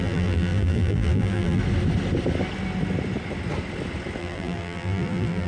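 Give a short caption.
Boom truck's engine running steadily as the crane hoists a bundle of wooden roof trusses.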